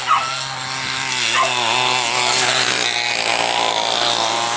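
Greyhound track's mechanical lure motor whining as it runs past the starting boxes, swelling over a couple of seconds and then easing off. There is a short sharp yelp from a greyhound near the start.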